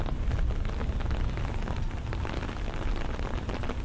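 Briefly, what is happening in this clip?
Steady rain falling on stone steps and paving, a dense crackle of close raindrops.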